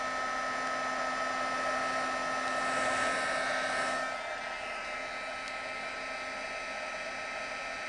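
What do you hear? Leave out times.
Craft heat gun running steadily: a rush of blown air with a steady whine over it, as it heats wax paper to melt a tissue-paper image into a candle.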